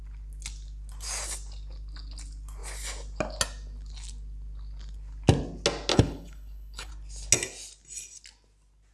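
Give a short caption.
Close-up eating sounds: a metal fork clinking and scraping on ceramic plates and mouth chewing of noodles, in many short, irregular bursts over a steady low hum.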